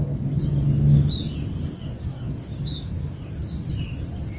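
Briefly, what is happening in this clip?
Small birds chirping and calling in short scattered notes over a low, steady outdoor rumble.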